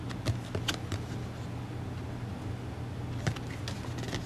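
Trading cards being handled and shuffled by hand: a cluster of light clicks and taps around the first second and another near the end, over a steady low hum.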